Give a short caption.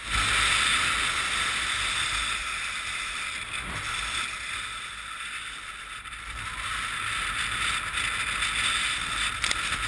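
Rushing noise of downhill skiing picked up by a helmet-mounted GoPro: wind and skis hissing over packed snow, with a low rumble underneath. The noise swells and eases several times.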